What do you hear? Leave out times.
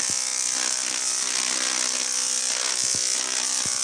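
Large dual resonant solid state Tesla coil (DRSSTC) firing long spark discharges: a loud, steady electrical buzz with a crackling hiss.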